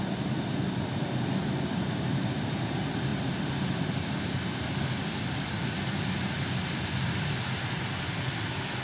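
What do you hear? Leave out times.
ЭП2Д electric train running in toward the station platform.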